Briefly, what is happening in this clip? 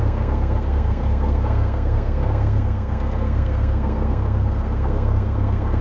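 Tiller-steered outboard motor running steadily at cruising speed, a constant low drone.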